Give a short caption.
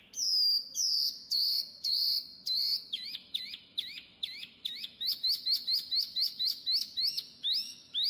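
Caged wambi mini songbird singing.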